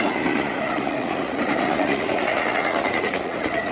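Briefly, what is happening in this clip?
Norfolk Southern double-stack intermodal train's well cars passing at speed.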